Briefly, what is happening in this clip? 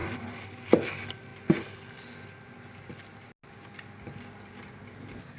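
A wooden spoon knocking and scraping against a mixing bowl as thick cake batter is emptied into a glass baking dish.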